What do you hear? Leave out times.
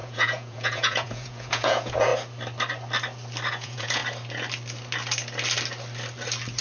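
Dressmaking shears cutting through stretch interfacing with a paper pattern pinned on, a run of irregularly spaced snips and scraping of the blades along the table.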